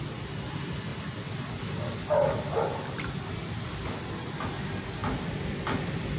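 Hands working potting soil around a plant's root ball in a small plastic pot, with faint scattered crackles over a steady background hiss. A brief louder sound comes about two seconds in.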